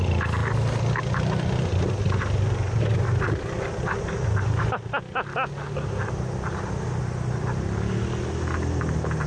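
Yamaha Rhino 660 UTV's single-cylinder engine running as the vehicle drives away, its hum easing as it gets farther off. About four and a half seconds in there are four short, quick calls in a row.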